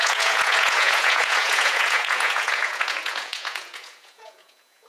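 Congregation applauding: dense clapping from many hands that dies away about four seconds in.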